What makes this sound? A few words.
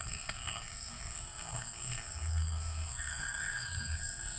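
rooster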